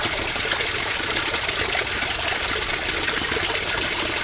Soundscapes > Nature
Water stream fast flow
small stream flowing fast in a forest